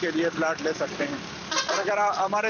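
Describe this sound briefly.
A man talking, with a steady hum of traffic and engines underneath.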